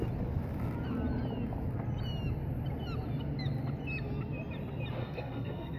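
Pedal boat under way: a steady low rumble of churning water and wind on the microphone, with many short high chirps scattered over it.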